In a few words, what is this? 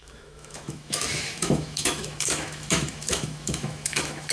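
whisk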